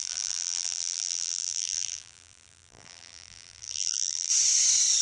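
Hobby servos of a robot arm whining high-pitched as the arm swings, in two bursts: one about three seconds long, then after a pause a second, shorter one about three and a half seconds in.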